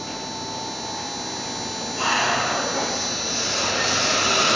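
Sapporo subway 5000-series train standing at the platform with a steady electrical hum. About two seconds in, a sudden rush of hissing noise starts and keeps building as the train begins to pull away.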